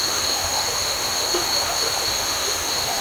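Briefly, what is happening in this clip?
A steady chorus of crickets trilling at two high pitches, over the continuous rush of flowing river water.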